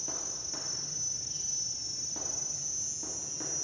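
Steady high-pitched insect chirring in the background, with intermittent short scratching strokes of chalk writing on a blackboard.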